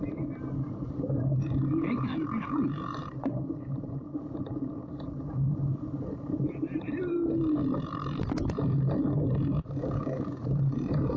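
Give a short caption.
Riding noise from a handlebar-mounted camera on a bumpy dirt forest track.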